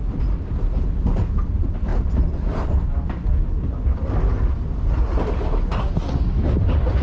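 Hard-shell rolling suitcase wheels rumbling along a jet bridge floor, with footsteps and irregular clacks throughout.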